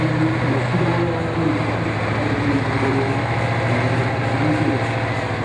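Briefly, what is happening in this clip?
Diesel engine of a six-wheel-drive trial truck working under load at steady revs as it crawls up a steep dirt slope, one constant low engine note.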